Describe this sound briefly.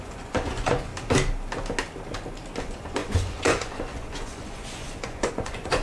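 Light plastic clicks and taps as the parts of a 1/48 Trumpeter Type VIIC U-boat model are handled and fitted together, with the clear hull section brought against the internal compartments. The clicks come irregularly.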